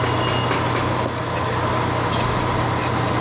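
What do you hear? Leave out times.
Cleaver chopping food on a thick wooden chopping block.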